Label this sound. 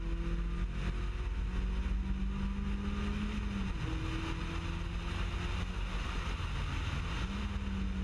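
car engine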